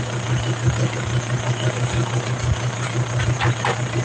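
Steady low machine hum, with a faint short sound near the end.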